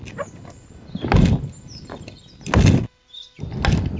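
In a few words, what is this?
knocking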